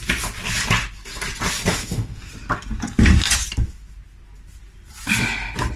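Sheets of paper rustling and sliding as they are handled and laid on a paper trimmer, in about five short bursts with quiet gaps between them.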